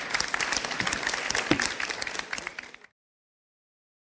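Audience and panelists applauding, a dense patter of many hands clapping that thins and fades over about three seconds, then cuts off suddenly.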